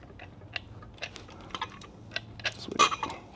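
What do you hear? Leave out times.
Scattered metallic clinks and knocks from motorcycle fork parts and tools being handled.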